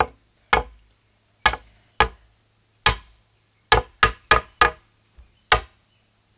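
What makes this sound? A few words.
knocking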